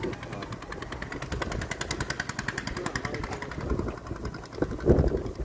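A small engine running with a fast, even beat.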